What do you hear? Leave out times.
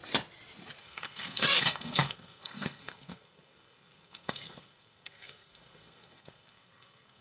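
Handling noise from an opened computer power supply: its metal case, circuit board and wires being moved and turned over. Scattered clicks.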